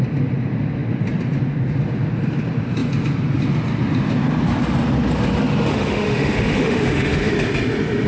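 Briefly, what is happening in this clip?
A Romanian EA-class six-axle electric locomotive (EA 840) hauling its train past.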